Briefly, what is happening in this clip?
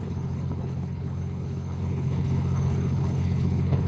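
Fishing boat's engine running steadily: a loud, even, low drone.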